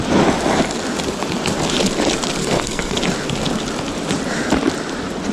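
Footsteps and scrambling on loose gravel and crumbly rock down a steep cliff path: a run of crunches, scrapes and small clicks, with one sharp knock about four and a half seconds in.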